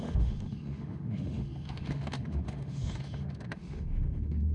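Handling noise on a bass boat's deck as an angler sets the hook and plays a fish: a sharp knock about a third of a second in, then scattered clicks and taps over a low rumble.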